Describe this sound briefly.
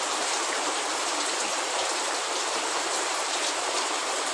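Steady rain falling, a dense even hiss with scattered drop ticks. It eases off and grows slightly quieter over the stretch.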